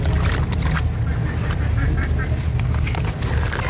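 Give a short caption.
Hands sloshing and crumbling soaked sand-cement slabs in a tub of water: splashing water with dense crackling and fizzing as the cement breaks apart. A steady low rumble runs underneath.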